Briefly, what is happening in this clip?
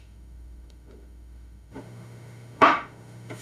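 Small metal parts of a Milwaukee M12 impact driver clinking, clicking and knocking as they are handled with a screwdriver and set down on a wooden workbench. The knocks are scattered and irregular.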